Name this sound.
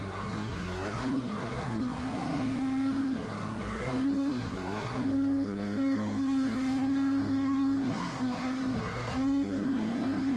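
snowmobile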